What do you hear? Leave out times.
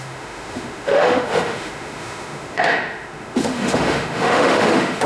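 Storage boxes and kitchen containers being fetched and handled: irregular knocks and clatter, with stretches of rustling.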